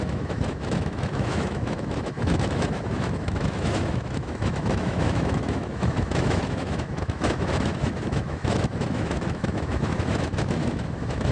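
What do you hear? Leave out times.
Wind buffeting the microphone over the steady rumble and clatter of the 17644 Circar Express passenger train's wheels running on the rails at speed, heard from the open coach door.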